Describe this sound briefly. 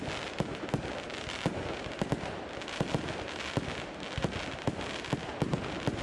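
Fireworks display going off.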